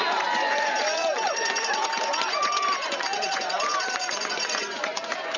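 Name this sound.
crowd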